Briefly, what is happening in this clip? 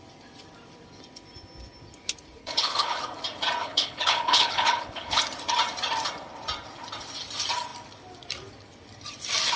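Leaves and twigs rustling and rubbing in irregular bursts as a young macaque climbs through a leafy shrub.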